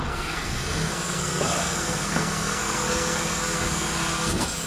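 Garbage truck engine running, its pitch climbing about a second in and then holding steady.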